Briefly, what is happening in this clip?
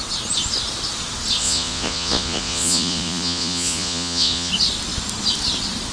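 Forest ambience with small birds chirping: many short, high chirps scattered throughout.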